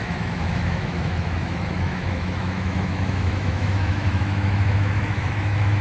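A steady low mechanical hum over a rumble, growing a little stronger about four seconds in.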